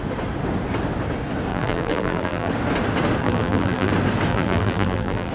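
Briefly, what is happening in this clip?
BNSF double-stack intermodal freight train rolling past: steady noise of steel wheels on rail, with frequent clicks and clatter as the container cars go by.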